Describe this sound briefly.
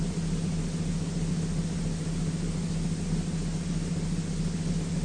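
Sling 2 light aircraft's piston engine and propeller droning steadily in cruise: a constant low hum with an even hiss of noise over it.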